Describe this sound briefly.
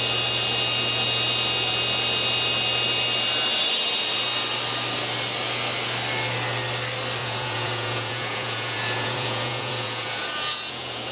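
Table saw running, its blade cutting rabbets along the edges of 3/4-inch plywood panels.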